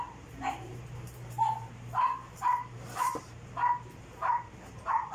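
Pug barking over and over, a run of about ten short barks at close to two a second.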